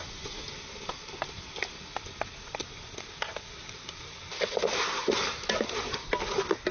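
A spoon scraping thick spiced yogurt masala off a plate into a metal pot of browned mutton, with scattered light clicks. From about four and a half seconds in, louder wet squelching and knocks against the pot as the paste is worked into the meat.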